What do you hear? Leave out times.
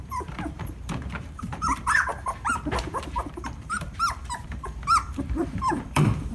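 Young standard poodle puppies yipping and whimpering in short, high-pitched calls.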